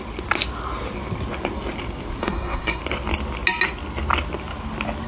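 Chewing of a meat cutlet topped with mashed potato, with a few soft clicks. About three seconds in comes one sharp, briefly ringing clink of a metal fork set down on the plate.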